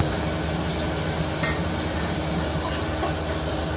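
A hand stirring and squishing ground coconut-and-tomato paste into tamarind water in a steel bowl, with a light clink against the bowl about one and a half seconds in, over a steady background hum.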